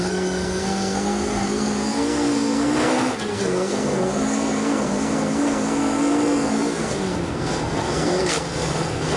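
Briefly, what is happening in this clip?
Toyota Starlet rally car's engine running hard at high revs, heard from inside the car, with the revs dropping and rising again a few times. A few short knocks sound over it.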